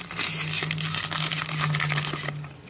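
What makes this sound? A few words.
foil wrapper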